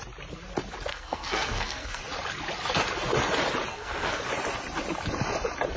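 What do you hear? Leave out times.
Wet mud and water sloshing and slapping as baby elephants roll and wallow in a mud pond, with a few sharper splashes.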